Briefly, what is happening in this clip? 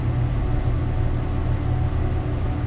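A steady low hum with an even hiss underneath, with no distinct events.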